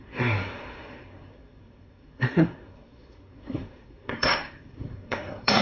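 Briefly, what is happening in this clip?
Two people breathing out hard and sighing through their mouths after swallowing a spoonful of extremely hot chili sauce, reacting to the burn. There are a few short breaths.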